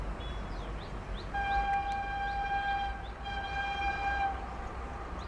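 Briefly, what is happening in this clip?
Electric locomotive horn of an approaching Shatabdi Express, heard at a distance in two steady blasts.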